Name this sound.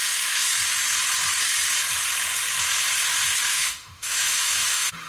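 hiss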